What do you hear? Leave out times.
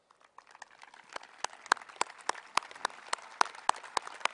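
Applause from the crowd, with sharp, distinct hand claps close to the microphone over a denser clapping background.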